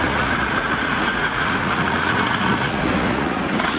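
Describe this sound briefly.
Diesel engine of a small 46 kW, five-ton mining dump truck running steadily as the truck drives, its note shifting a few times.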